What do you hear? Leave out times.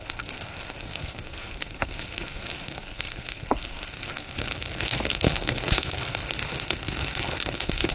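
Small campfire of twigs and kindling crackling as it catches.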